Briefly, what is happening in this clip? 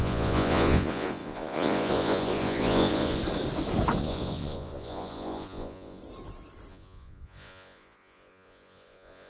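1/5-scale Arrma Outcast RC truck driven hard over loose dirt, its brushless electric motor whining up and down in pitch over the rush of tyres and flung dirt.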